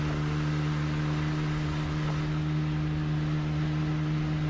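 Outboard motor on a small fishing boat running under way at a steady cruising speed, a constant even-pitched drone over the rush of the wake and wind.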